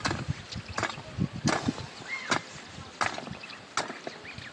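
Hand hoe blade striking dry ground in a steady rhythm, about seven chopping blows, one every three-quarters of a second or so, as weeds and soil are hacked loose.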